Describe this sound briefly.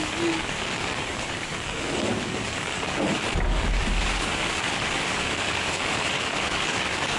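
Steady rain falling on wet concrete paving and plants, an even hiss of drops.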